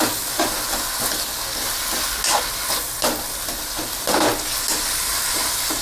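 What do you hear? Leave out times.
Bean sprouts and vegetables stir-frying in a wok: a faint steady sizzle, with the spatula scraping and knocking against the pan at irregular moments.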